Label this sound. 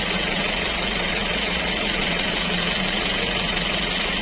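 outboard motor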